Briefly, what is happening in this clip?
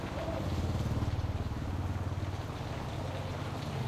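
A motor vehicle's engine running.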